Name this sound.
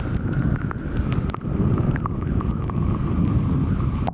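wind noise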